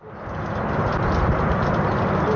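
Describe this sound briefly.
Outdoor ambience: a steady background hum with scattered short bird calls.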